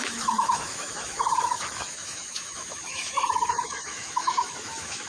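A small animal calling: short rattling chirps, each under half a second and pitched in one place, repeated about six times at uneven intervals over a faint steady outdoor hiss.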